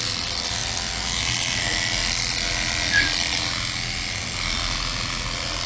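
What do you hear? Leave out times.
Electric dog grooming clippers running steadily as they shave through a matted coat.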